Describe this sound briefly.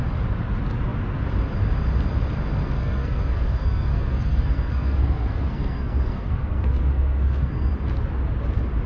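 Outdoor street ambience: a steady low rumble.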